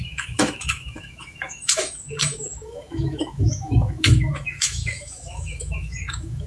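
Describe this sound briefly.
Close-up mukbang eating sounds: a person chewing fried eggplant omelette and shrimp fritter with rice, with irregular sharp mouth clicks and smacks and soft rhythmic chewing thuds.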